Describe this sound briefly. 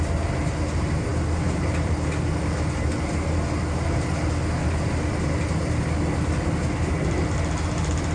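Inside a passenger coach of an Intercity Express Train running at speed: a steady low rumble of wheels and running gear.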